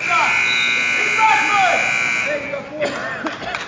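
Gym scoreboard buzzer of a wrestling match timer sounding one steady tone for about two and a half seconds, cutting off just past the middle, with shouting voices over it.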